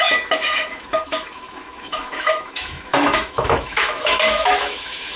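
A metal spoon scraping and tapping a frying pan as fried vegetables are emptied into a pot, the pan ringing with each strike. A few heavier knocks follow about three seconds in, as the cookware is handled and set down.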